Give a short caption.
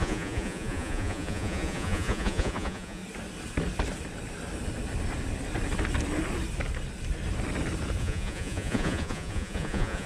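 Wind rushing over an action camera's microphone, with the tyres rumbling over dirt and roots and the Nukeproof Reactor 275 mountain bike's chain and frame rattling over bumps as it rides downhill at speed.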